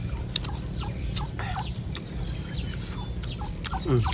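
Backyard poultry calling: scattered short clucks and chirps, with one falling call near the end.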